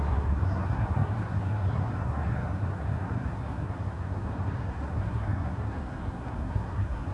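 Distant Airbus A320 jet engines running, a steady rumbling hiss that fades slowly. A few faint bird chirps sound over it.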